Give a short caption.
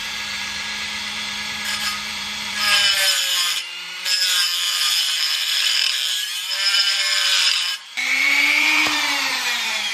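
Dremel rotary tool with a small cut-off wheel cutting through a thin sheet-metal brake dust shield.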